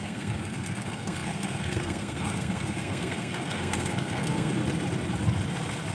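Chopped hotdog and quail eggs frying in a wok over a wood fire: a steady sizzling hiss with scattered small crackles.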